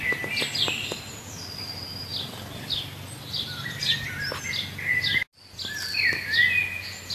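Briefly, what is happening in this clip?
Small songbirds chirping.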